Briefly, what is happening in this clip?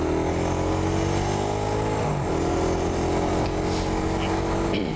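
Suzuki Raider R150 carburetted single-cylinder four-stroke engine accelerating through the gears.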